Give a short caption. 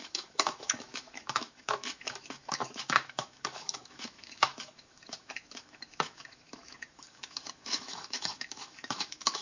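Close-up eating sounds: a mouthful of sausage-and-cheese salad being chewed while a small plastic fork scrapes and taps inside a plastic tub. It comes across as a dense, irregular run of small sharp clicks.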